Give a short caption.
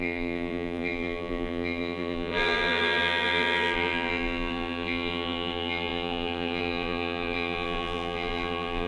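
Lionel Legacy SD40 O gauge locomotive's sound system playing a diesel engine running, with a bell ringing in an even repeat. Two louder horn blasts.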